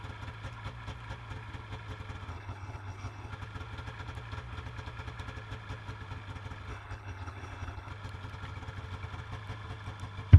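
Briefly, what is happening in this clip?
Snowmobile engine idling steadily.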